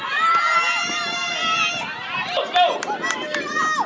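Several high-pitched voices shouting and cheering together, held in long drawn-out calls for about two seconds, then breaking into shorter shouts.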